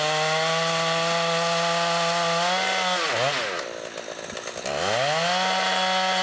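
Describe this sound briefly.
Husqvarna 357XP two-stroke chainsaw revving up and cutting into the trunk of a rotten white fir at high revs.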